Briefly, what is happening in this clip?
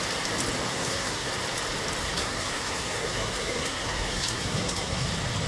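Steady rain falling during a thunderstorm, with scattered sharp drop hits close to the microphone.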